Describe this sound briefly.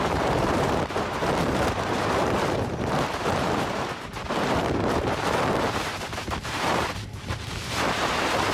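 Strong, sustained wind blasting across the microphone: a loud, steady rushing that eases briefly a few times. The hiker reckons it at a sustained 80 to 90, not gusting.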